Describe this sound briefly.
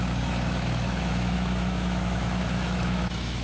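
Boat engine running steadily, a loud low drone with a few held tones.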